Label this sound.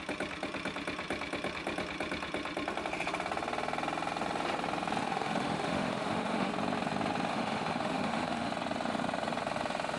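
plate compactor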